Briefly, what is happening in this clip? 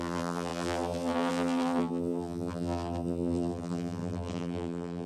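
Pickup truck accelerating hard on loose dirt.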